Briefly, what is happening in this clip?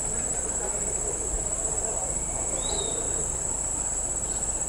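Steady, high-pitched chorus of insects.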